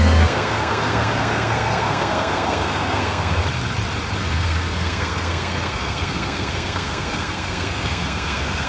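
Water from a tiered fountain's jets splashing steadily into its basin, a continuous rushing with a low rumble underneath.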